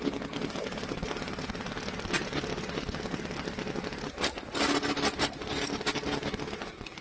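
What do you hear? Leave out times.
Briggs & Stratton Quantum single-cylinder lawnmower engine running with its fan shroud removed.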